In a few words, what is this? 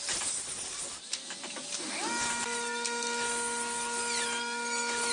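angle grinder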